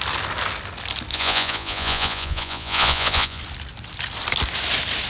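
Dry leaf litter rustling and crunching, with several brief louder crunches, as someone shifts their feet in fallen winter leaves.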